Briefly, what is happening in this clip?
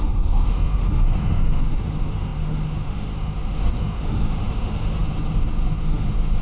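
Ducati 999's L-twin engine heard from an onboard camera during a lap on track, with wind noise throughout.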